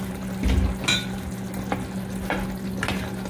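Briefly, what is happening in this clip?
A plastic spatula stirring coconut milk into a simmering curry in a nonstick pan: several soft scrapes and wet stirring sounds at irregular moments, over a steady low hum.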